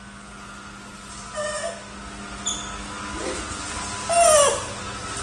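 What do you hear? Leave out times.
Newborn kitten mewing as it is handled.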